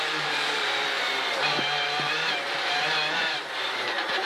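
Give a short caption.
Rally car engine at high revs under hard acceleration on a gravel stage, heard from inside the cockpit. The engine note holds high and dips briefly a few times.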